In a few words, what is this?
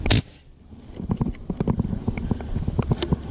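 airgun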